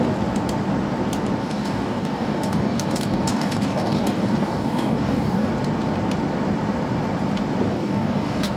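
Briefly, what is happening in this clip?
Steady running noise of a W7 series Hokuriku Shinkansen heard inside the car: a constant low rumble with a steady high whine, and faint scattered ticks.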